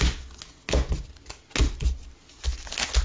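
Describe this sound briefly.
Basketball trading card packs being torn open.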